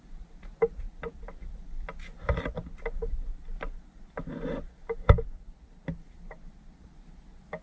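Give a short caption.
Footsteps scuffing on a concrete path and gritty ground, heard as irregular clicks and ticks.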